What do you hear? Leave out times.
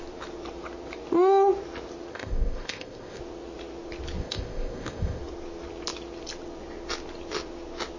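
A woman chewing soft, chewy tteokbokki rice cakes and fish cake close to the microphone, with many small wet mouth clicks.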